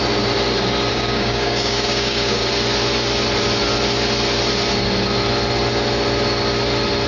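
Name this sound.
spray gun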